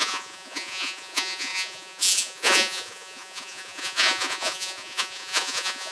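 Clattering and rustling as a foam wing piece, tissue and small tools are handled on a worktable, with one sharp knock about two and a half seconds in.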